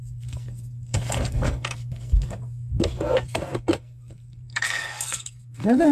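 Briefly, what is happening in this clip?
Cat food dishes and a spoon being handled while cats are fed: an irregular run of clinks, knocks and scrapes over a steady low hum.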